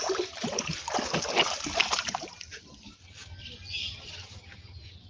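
A hooked magur (walking catfish) thrashing in shallow pond water at the bank, a dense run of splashes that dies down after about two and a half seconds.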